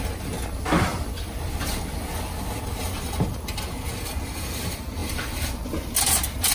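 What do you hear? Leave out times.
Aluminium foil crinkling and crackling in irregular bursts, with light knocks, as fish are handled on a foil-lined oven tray.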